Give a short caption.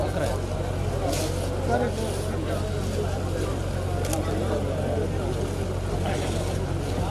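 Indistinct chatter from many people over a steady low hum.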